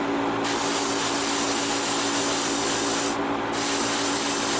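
Iwata Neo airbrush spraying light green paint onto a small model part: a steady hiss of air and paint starting about half a second in, pausing briefly twice, over a steady low hum.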